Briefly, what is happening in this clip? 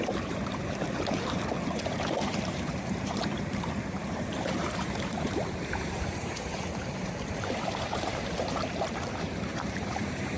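A crowd of trout splashing and churning at the surface of a fish-farm pond as they go for thrown feed pellets: a steady watery splashing dotted with many small sharp splashes.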